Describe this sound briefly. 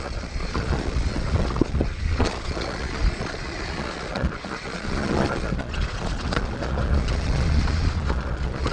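Wind buffeting the microphone of a mountain bike descending a fast dirt trail, a continuous low rumble with knocks and rattles from the bike going over bumps.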